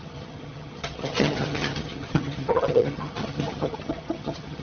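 Backyard chickens clucking here and there in short, scattered calls, with a few soft knocks among them.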